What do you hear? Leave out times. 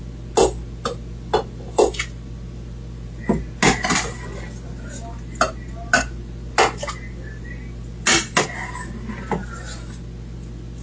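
Ladle and dishes clinking and knocking as soup is dished up from a pot into a bowl: sharp, separate clinks at uneven spacing, about fifteen in all.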